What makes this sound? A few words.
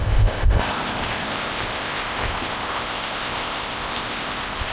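wind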